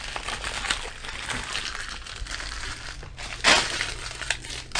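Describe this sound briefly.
Small plastic bags of square diamond-painting drills rustling and sliding as a hand sweeps them across a table and off its edge.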